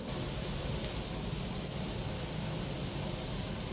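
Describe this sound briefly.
Food sizzling and frying on a hot teppanyaki iron griddle, a steady hiss with a few light clicks.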